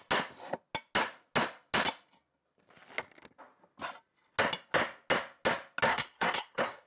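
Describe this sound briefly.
Hammer striking a metal tin can over and over.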